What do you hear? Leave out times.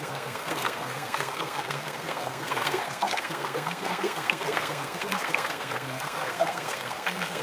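Steady sound of a running stream, an even rush of water dotted with fine small splashes, the masking track of a subliminal audio. A faint wavering low hum lies beneath it.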